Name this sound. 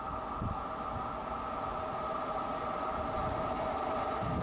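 train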